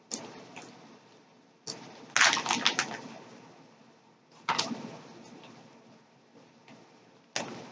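Close-miked chewing of sugar-coated peach gummy rings: sticky, wet mouth clicks and smacks in a few separate bouts, the busiest a little after two seconds in.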